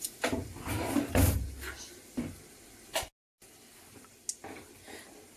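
Kitchen handling noises while working at a dough board: a few light knocks and clatters, with one louder thump about a second in, then only faint ticks.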